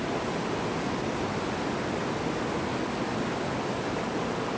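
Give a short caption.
Steady rushing of the Jacob Fork River cascading among boulders, a constant even hiss of falling water.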